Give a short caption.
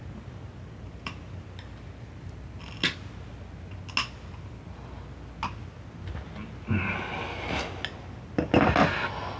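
Hand cutters snipping through frayed nylon rope.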